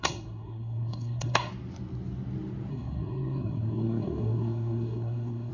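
Two sharp clicks from a rifle scope and its small parts being handled, then a low motor drone that swells and fades over about five seconds.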